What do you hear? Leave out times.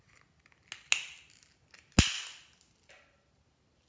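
Clicks and snaps of a hollow plastic toy container being handled and pried open, with stretches of rustling as glitter and sequins are shaken out of it into a glass tray.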